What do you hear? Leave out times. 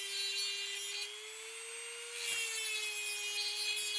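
Dremel rotary tool with a cut-off wheel starting up and whining steadily at high speed as it grinds a slot into a thin metal potentiometer bracket.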